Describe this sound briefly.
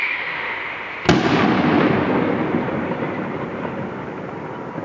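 Aerial fireworks.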